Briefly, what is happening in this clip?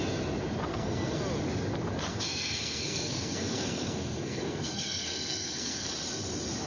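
Empty FEC double-stack container freight cars rolling past close by. The wheels squeal in several high tones that come and go over the rumble and clatter of the cars.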